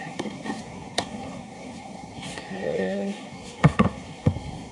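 Plastic Color Reveal Barbie tube and its flip-top cap being handled, with a click about a second in and three sharp knocks against the table near the end. A short wordless hum from a person comes just before the knocks.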